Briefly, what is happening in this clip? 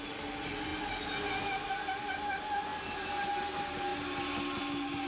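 A double-deck Transilien electric multiple unit running past: the steady rumble and clatter of its wheels on the rails, with long, steady whining tones held over it.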